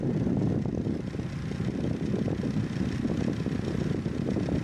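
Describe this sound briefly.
Lakewood Model 900 10-inch desk fan running steadily: a continuous rush of moving air from its spinning blades.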